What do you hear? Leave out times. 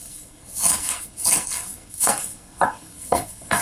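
Kitchen knife dicing smoked chicken on a wooden cutting board.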